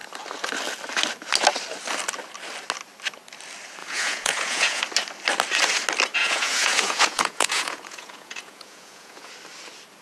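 Handling noise on a phone's microphone: rustling and scattered sharp knocks as the phone rubs and bumps against fabric and a curtain, dying down near the end.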